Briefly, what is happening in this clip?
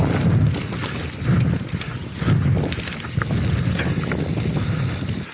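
Mountain bike riding fast down a rough dirt and grass track: an uneven rumble of the tyres on the ground, with knocks and rattles from the bike as it bumps over the surface.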